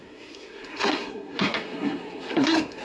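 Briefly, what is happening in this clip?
A string of irregular clattering knocks and scrapes of hard objects being handled, over a faint steady hum.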